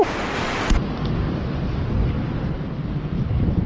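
A click about a second in, then a steady rushing noise of wind on the microphone and white water pouring through a canal spillway.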